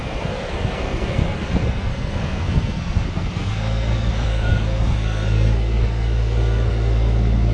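Kubota BX25 subcompact tractor-backhoe's three-cylinder diesel engine running, with wind on the microphone. About halfway through, the engine sound settles into a louder, steady low drone.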